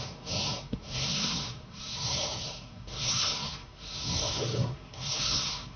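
Bittle robot dog's small leg servo motors whirring in rasping bursts about once a second as it does push-ups, lowering and raising its body. A single sharp click comes about half a second in.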